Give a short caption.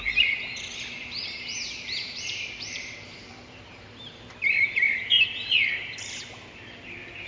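Birdsong ambience.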